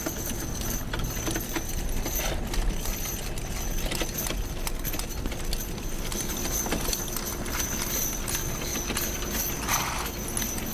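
A pair of draft horses trotting in harness, pulling a wagon over grass: a steady run of hoofbeats mixed with knocks and rattles from the wagon and harness.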